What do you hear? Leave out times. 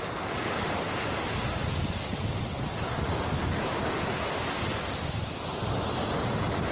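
Small waves breaking and washing up a sandy beach, with wind buffeting the microphone.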